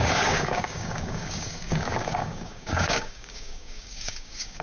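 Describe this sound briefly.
Gym chalk block pieces crunched and crumbled between the fingers, with dry powder sifting and trickling down into the pile.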